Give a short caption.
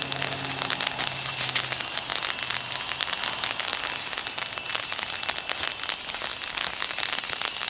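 Steady rain pattering, a dense hiss of fine random drop ticks.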